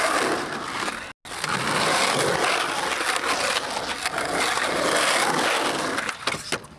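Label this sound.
skateboard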